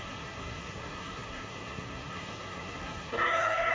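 Shallow river water running steadily over stones. Near the end a woman's voice calls out one long high syllable that rises and then falls.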